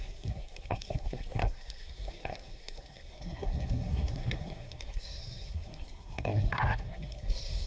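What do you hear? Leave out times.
Water noise heard on an underwater camera.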